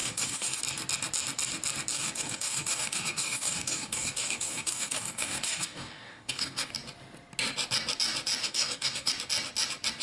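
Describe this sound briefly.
Small hand file rasping on the plastic interior of a Trix Express express coach in quick strokes, smoothing a snapped-off edge straight. It comes in several bouts with short pauses between them.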